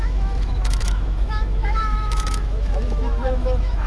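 Camera shutters firing in two rapid bursts, about a second in and again a little past two seconds, over high voices calling out and a steady low rumble on the microphone.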